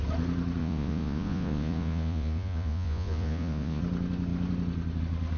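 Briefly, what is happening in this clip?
Supercharged 454 big-block V8 of an off-road tow truck revving up and down under load as the truck crawls over rock.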